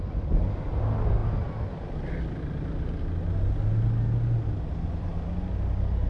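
Mahindra Thar engine running off-road under varying throttle, its low note swelling a couple of times.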